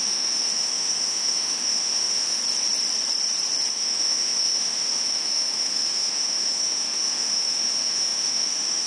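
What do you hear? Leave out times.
Hundreds of farmed crickets chirping together, their calls merging into one continuous, unbroken high-pitched trill that stays at a steady level.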